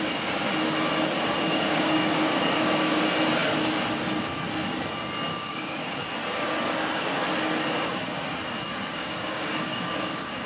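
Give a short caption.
Airbus A320 jet engines at low taxi thrust as the airliner taxis past.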